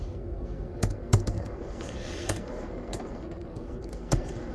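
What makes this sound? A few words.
keyboard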